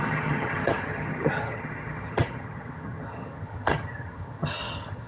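Three sharp knocks about a second and a half apart: punches into a tree trunk with G10 composite knuckle dusters.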